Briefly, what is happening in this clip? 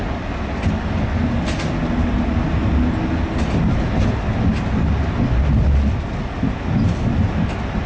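Train running noise heard from inside a moving couchette car.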